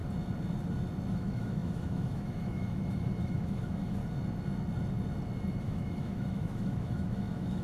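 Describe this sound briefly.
Interior running sound of a Nagasaki Electric Tramway Series 202 streetcar, built by Nippon Sharyo in 1950 with Mitsubishi resistor control: a steady low rumble from the car moving along the track.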